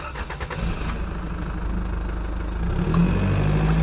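Motor vehicle engine running, loud, with a quick series of sharp clicks in the first second and a steady low hum that rises in pitch a little past three seconds in.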